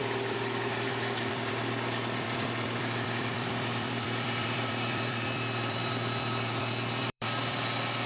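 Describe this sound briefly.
Diesel engines running steadily.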